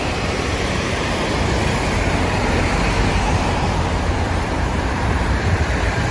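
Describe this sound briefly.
Steady wash of waves breaking on a rocky shore, with wind rumbling on the microphone.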